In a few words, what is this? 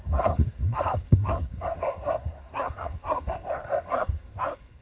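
dog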